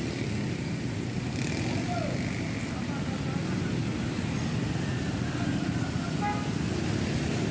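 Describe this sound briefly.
Busy road traffic: cars, scooter-type motorcycles and minibuses driving past close by, engines running and tyres on the road.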